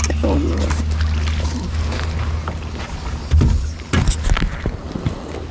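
Handling noise in a small fishing boat: a handful of knocks and thumps against the hull and deck a little past the middle, as crappie are unhooked. Under them runs a steady low hum.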